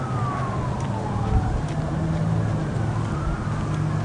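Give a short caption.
A distant emergency-vehicle siren in a slow wail, rising and falling in pitch several times, over a low steady hum of engines.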